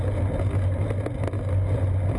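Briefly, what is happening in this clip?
Steady low rumble of wind buffeting and road vibration picked up by a seat-post mounted GoPro Hero 2 in its housing while the bicycle rides along a paved road.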